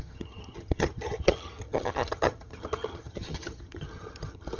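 Cardboard packaging being handled on a tabletop: scattered taps, knocks and rustles at irregular intervals.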